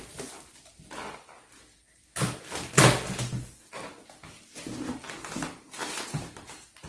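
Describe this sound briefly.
A cardboard parcel being unpacked by hand: packing tape and plastic wrap cut and torn, cardboard flaps and styrofoam packing handled, in a run of irregular rustles and scrapes with a few louder ones.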